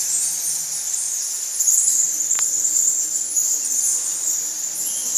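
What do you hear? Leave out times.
Insects chirring steadily at a high pitch.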